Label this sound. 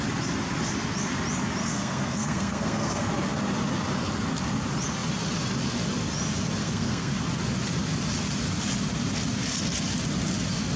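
road traffic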